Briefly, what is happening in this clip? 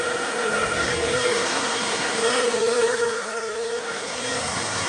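Pacer 12UE upright vacuum cleaner switched on.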